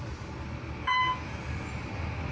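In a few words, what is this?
elevator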